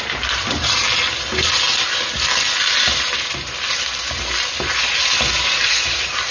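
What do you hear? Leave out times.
Diced raw chicken breast sizzling in hot oil with fried onions in a small pan, just added and being stirred with a wooden spatula, with small scrapes and clicks throughout.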